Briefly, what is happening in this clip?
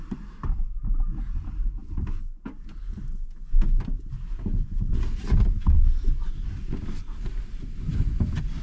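A person climbing into a pickup bed under a camper shell and moving about on the bed platform.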